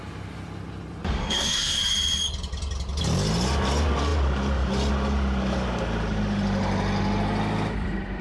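Off-road 4x4's engine revving hard under load in mud, the revs rising and falling several times. Just after the start, a brief high-pitched whine lasting about a second.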